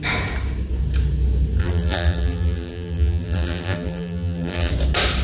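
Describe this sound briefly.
Small ratcheting hand wrench tightening a hose clamp screw on a MerCruiser Alpha One sterndrive's exhaust bellows.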